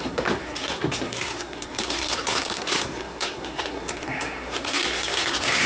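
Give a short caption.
Packaging of a single-chip challenge crinkling and crackling as it is handled and opened, a faint, irregular run of small crackles.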